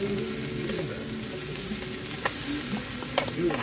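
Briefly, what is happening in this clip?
Sliced mushrooms sizzling quietly in a small frying pan on a camping gas stove, with a few light clicks as the food is moved about in the pan.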